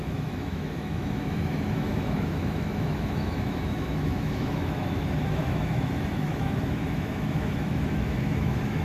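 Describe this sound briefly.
Steady rumble and low hum of running shop machinery.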